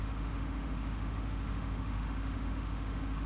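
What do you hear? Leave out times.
An engine idling steadily, a constant low drone that doesn't change.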